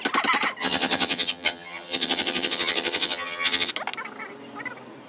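Rapid light mallet blows on a wood-carving chisel cutting into teak, about ten taps half a second in several short runs with brief pauses between them.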